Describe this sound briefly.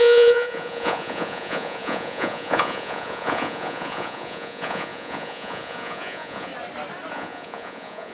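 Steam tank locomotive working a train of coal wagons, with steady steam hiss and regular exhaust beats that grow louder as it draws near.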